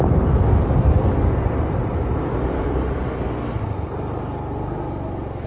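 A motor vehicle engine running, a steady low hum that is loudest in the first second or so and gradually fades.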